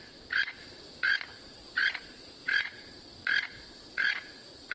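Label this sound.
toucan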